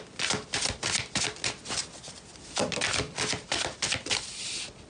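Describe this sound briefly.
Tarot cards being shuffled by hand: a quick irregular run of sharp card clicks and slaps.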